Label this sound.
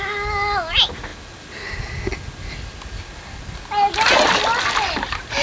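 splash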